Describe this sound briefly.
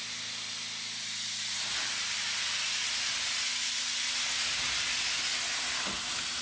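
Professional carpet-cleaning extraction tool working over carpet: a steady hiss of vacuum suction and water with a constant machine hum underneath.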